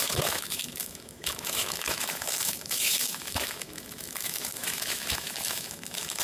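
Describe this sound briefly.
Plastic shrink wrap crinkling and tearing as it is peeled off a movie disc case, with several sharp crackles and snaps among the rustling.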